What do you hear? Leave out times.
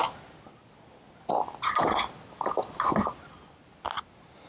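Scattered short knocks, scrapes and rustles of hands working with tools, with quiet gaps between them.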